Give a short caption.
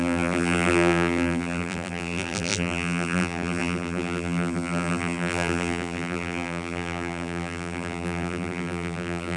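Heavy diesel engine running.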